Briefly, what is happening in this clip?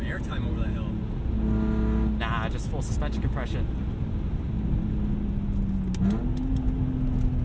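BMW E46 330xi's straight-six with aftermarket headers and a muffler delete, loud and raw, pulling hard through the gears.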